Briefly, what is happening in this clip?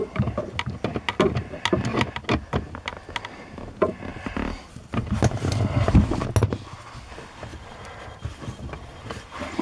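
Ratchet and 10 mm socket clicking and tapping as the lower mounting bolt of a throttle pedal position sensor is backed out.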